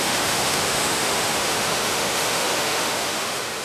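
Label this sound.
rain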